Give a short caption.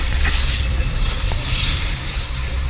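Twin outboard motors running steadily as a low drone, with water rushing and splashing in the boat's wake and wind on the microphone.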